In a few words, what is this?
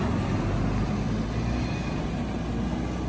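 backhoe loader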